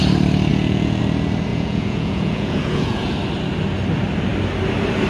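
Road traffic: motorcycles pass close by over the steady drone of buses and a truck coming up the highway.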